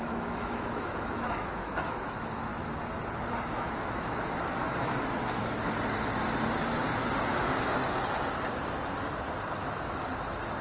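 Marcopolo double-decker coach's diesel engine running as the bus pulls slowly past at close range and drives off. The engine sound swells as the rear of the bus passes, about five and a half to seven and a half seconds in.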